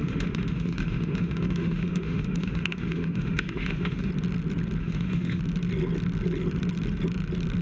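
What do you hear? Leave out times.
Loud, steady wind rush and road noise on a bike-mounted GoPro while road cycling, heavy in the low end.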